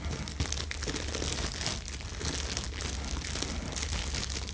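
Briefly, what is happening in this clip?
Thin plastic polybag being picked at and pulled open by fingers: continuous crinkling with some tearing, and a few sharper, louder crackles.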